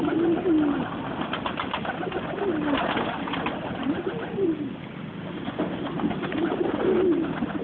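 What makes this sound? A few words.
pigeon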